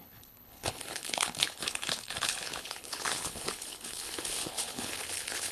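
Plastic wrapping of a vacuum-packed bed pillow crinkling and rustling as it is handled and pulled open, starting about half a second in and going on as a dense crackle.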